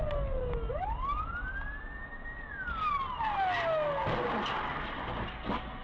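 Police car siren wailing, its pitch falling, then rising and falling again, over steady road rumble. About three and a half to four and a half seconds in, a burst of sharp bangs as the police car collides with a van, and another bang about a second later.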